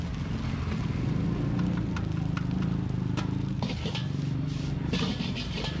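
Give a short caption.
A motor vehicle's engine running steadily close by, a low hum, with a few scattered metal clinks from cooking.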